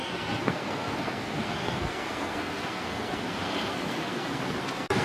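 Steady rushing of Dudhsagar waterfall, an even roar of falling water. It breaks off for an instant a little before the end and comes back slightly louder.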